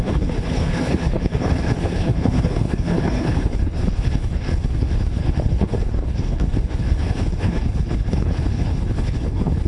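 Motorized watercraft running at speed: a steady engine drone under the rush of its churning wake, with wind buffeting the microphone.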